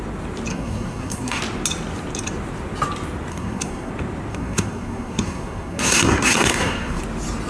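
Light metallic clicks and taps of a screw and bit being set against an aluminium profile, then, about five and a half seconds in, a cordless drill briefly driving the screw into the aluminium, lasting about a second.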